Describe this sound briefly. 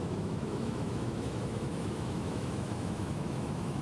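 Steady, loud rumble of heavy road traffic close by, a large engine running under the general traffic noise.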